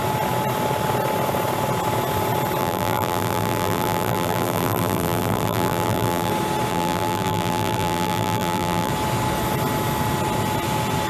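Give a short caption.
Hind attack helicopter in flight heard on board: a steady turbine whine with a high constant tone over the even rush of engines and rotor.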